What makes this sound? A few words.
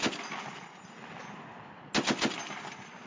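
machine gun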